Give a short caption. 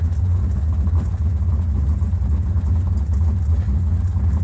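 Bajaj three-wheeler's four-stroke engine running steadily with a deep, very loud low rumble, heard from inside the cabin.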